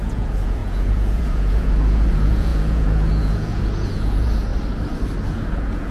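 A motor vehicle's engine rumbles past, growing louder to a peak about one and a half to two and a half seconds in and then fading, over steady outdoor street noise.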